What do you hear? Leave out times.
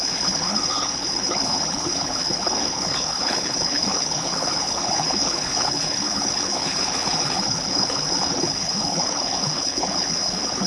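A shallow rocky forest stream running and trickling, with a steady high-pitched whine over it.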